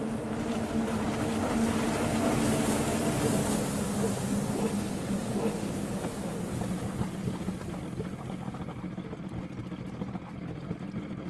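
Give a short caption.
A pack of jet skis running together at race speed, a steady engine sound.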